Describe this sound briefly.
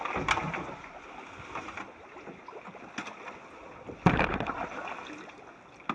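Wind and choppy sea water rushing around a sit-on-top kayak's bow, heard through a camcorder's waterproof housing.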